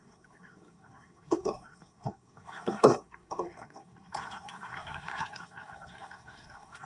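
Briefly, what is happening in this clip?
Aluminium wok lid knocking and clanking against the wok rim as it is lifted off with a cloth.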